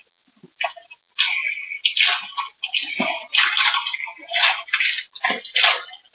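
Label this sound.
gum wrapper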